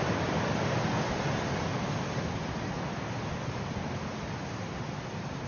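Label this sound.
rain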